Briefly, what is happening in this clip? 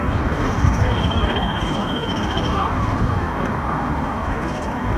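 Birds calling over a steady background rumble.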